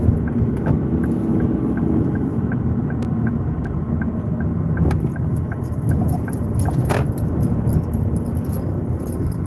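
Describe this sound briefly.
Car cabin noise.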